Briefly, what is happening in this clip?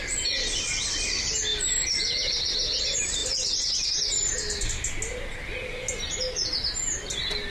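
Birds chirping and singing, several calls overlapping.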